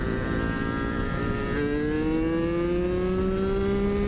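Yamaha F1ZR underbone's two-stroke single-cylinder engine pulling under acceleration, its pitch climbing steadily for a few seconds, then falling abruptly at the end as at a gear change.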